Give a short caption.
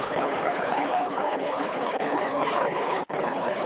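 Steady hubbub of many overlapping voices: a large audience chattering, with no single voice standing out.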